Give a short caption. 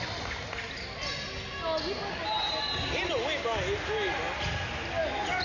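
Basketball bouncing on a hardwood gym floor during a game, with indistinct voices of players and onlookers calling out, echoing in a large gym.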